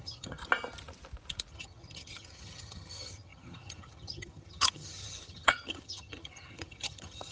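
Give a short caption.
A knife cutting and scraping crisp green ambarella fruit, with scattered sharp clicks and clinks and crunchy chewing of the fruit.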